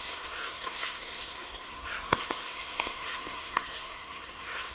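Floured buttermilk-soaked chicken drumstick frying in oil at about 180 °C in a camp oven. The oil sizzles with a steady hiss that swells as the chicken goes in, and sharp pops and spits break through it.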